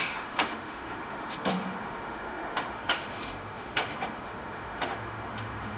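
Metal knocks and clanks as a lowering coil spring and its rubber mount are fitted into the rear suspension of a 2016 Camaro SS and seated against the lower control arm: a string of sharp, irregular knocks, the loudest right at the start.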